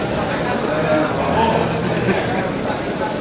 Nikiforou Theotoki, Corfu, Greece - Vrachlioti Square - Πλατεία Βραχλιώτη (Μπίνια)
Tourists and local people are passing by or chatting.